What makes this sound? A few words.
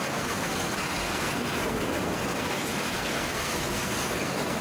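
factory machinery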